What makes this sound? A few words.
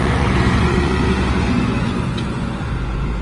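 truck engine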